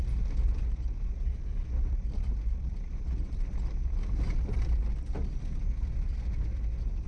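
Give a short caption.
A car driving: a steady low engine and road rumble.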